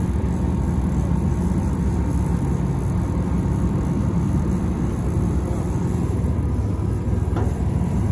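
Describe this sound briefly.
Fishing boat's engines running steadily under way, a loud, even low drone.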